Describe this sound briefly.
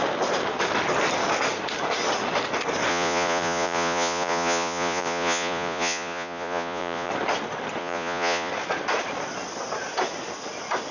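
Passenger train coaches rolling through a junction on a curve, their wheels clattering irregularly over rail joints and points above a continuous rumble.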